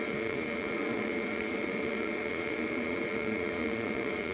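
A quiet, steady hum with a thin high whine above it, unchanging throughout.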